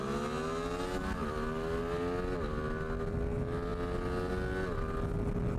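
Sport motorcycle accelerating hard from a standing start, its engine pitch climbing through the gears with three quick upshifts, at about one, two and a half and four and a half seconds in.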